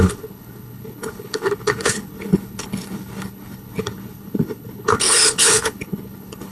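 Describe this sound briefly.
Sporadic clicks, clinks and scrapes of small screws and washers being handled and set by hand into a motor controller's housing on a workbench.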